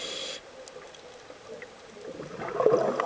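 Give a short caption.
Underwater sound on a scuba dive: divers' regulators releasing loud bursts of exhaled bubbles several times.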